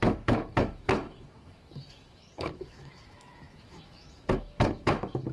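Quick runs of sharp knocks: about five in the first second, a single one midway, then four more in quick succession near the end.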